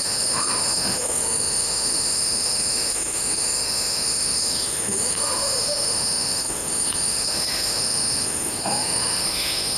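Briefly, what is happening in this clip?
Rainforest insects calling.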